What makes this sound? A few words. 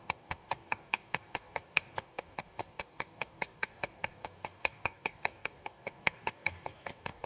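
hatchet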